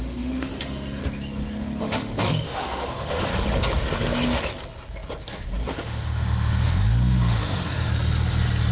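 Jeep Wrangler engine running at low revs while crawling over sandstone ledges, with sharp knocks and crunches of tyres on rock between about one and a half and four seconds in. About three-quarters of the way through, a Jeep engine revs up and back down.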